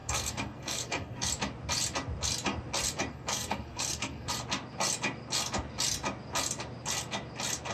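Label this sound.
ratchet wrench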